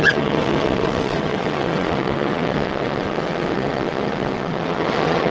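Isuzu D-Max pickup's engine idling steadily, with one brief sharp sound just under half a second in.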